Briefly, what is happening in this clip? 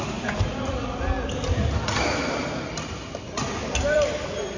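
Badminton rackets striking a shuttlecock again and again during rallies: sharp, irregular hits that echo in a large sports hall, with players' voices in between.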